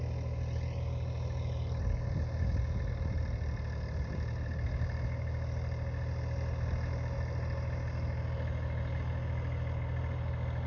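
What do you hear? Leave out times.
Massey Ferguson 254 Dynatrack tractor's diesel engine running steadily under load as it drives a rotavator through flooded paddy-field mud.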